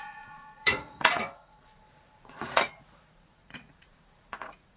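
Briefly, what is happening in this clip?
Metal tools clanking as a spanner is taken up and set on the brass hose nut of an LPG regulator.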